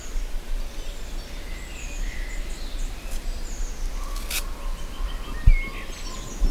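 Outdoor ambience: a low, fluttering rumble of wind on the microphone, with small birds chirping now and then. A sharp click comes about two-thirds of the way through, and there are a couple of soft thuds near the end.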